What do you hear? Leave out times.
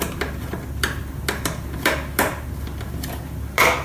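Irregular light clicks and ticks of a screwdriver turning a screw out of an espresso machine's stainless-steel housing.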